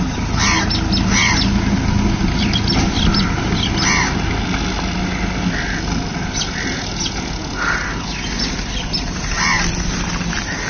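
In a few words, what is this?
tractor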